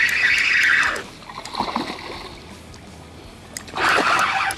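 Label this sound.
fish splashing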